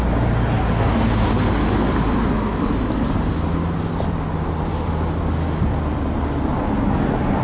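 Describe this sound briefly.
Road traffic noise.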